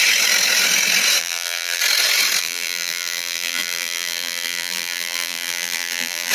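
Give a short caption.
A 1967 Hong Kong battery-operated walking robot toy running.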